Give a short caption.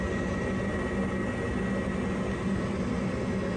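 Weil-McLain cast-iron steam boiler firing steadily on its power burner while making steam: an even burner-blower hum with a constant high whine.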